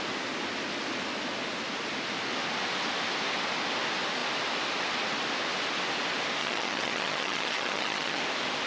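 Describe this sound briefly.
Waterfall: a loud, steady rush of falling water with no breaks.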